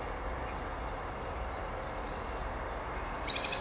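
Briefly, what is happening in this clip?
Outdoor woodland ambience: a steady hiss with a low rumble and faint bird calls.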